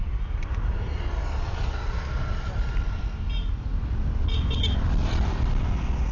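Strong wind blowing across the microphone in a heavy low rumble, with road traffic passing. Two short high horn toots come about three and a half and four and a half seconds in.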